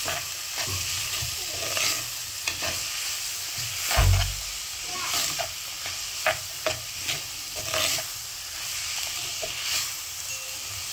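Chopped onions frying in oil in a clay pot, sizzling steadily while a metal spatula stirs them with repeated scraping strokes against the pot. A single dull knock sounds about four seconds in.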